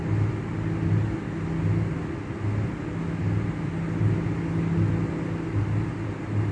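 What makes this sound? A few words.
machine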